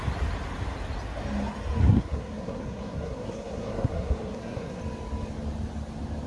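Level-crossing barriers being raised: a clunk about two seconds in, then a steady mechanical hum with a high whine from the barrier drive for three to four seconds, which stops as the arms reach upright. Wind rumble on the microphone runs underneath.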